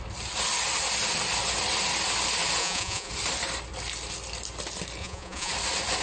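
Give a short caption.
Plastic bags rustling and crinkling in uneven bursts as they are handled, with a couple of short knocks.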